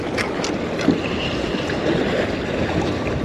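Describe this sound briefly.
Small waves lapping and washing against the jetty's boulders, a steady wash of water noise, with a few faint clicks.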